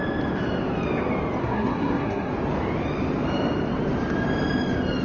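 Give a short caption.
An emergency vehicle siren wailing in slow rising and falling sweeps over a steady background noise.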